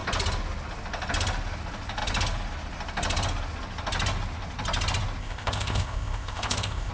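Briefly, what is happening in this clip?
Ford 3600 tractor's three-cylinder engine running as the tractor is driven out.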